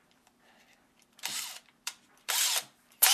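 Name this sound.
drill chuck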